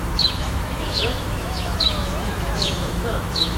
yard ambience, kids playing, sounds from inside building
(Sony PCM D50, DPA4060)